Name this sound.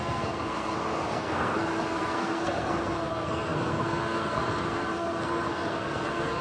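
electric motorbike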